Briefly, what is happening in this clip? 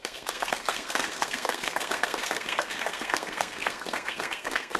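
Room full of people applauding, many hands clapping.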